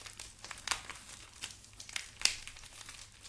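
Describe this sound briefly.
Dried clay figure being squeezed and broken apart by hand.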